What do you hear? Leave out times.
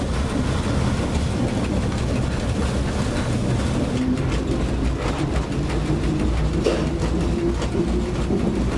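Mariazellerbahn narrow-gauge train running along the track: a steady rumble of wheels on rails with clickety-clack.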